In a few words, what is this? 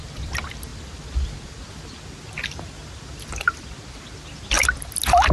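water splash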